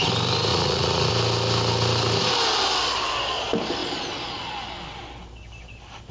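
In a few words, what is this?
engine starter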